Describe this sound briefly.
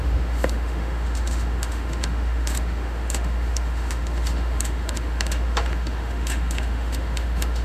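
Eating by hand from a plate: scattered clicks and clinks of chopsticks against a ceramic plate and small freshwater crabs being broken apart, over a steady low hum.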